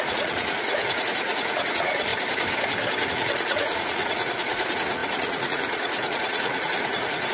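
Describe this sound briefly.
Milling cutter skimming the deck face of an engine block: a steady, rapid metallic chatter of the cutter on the metal.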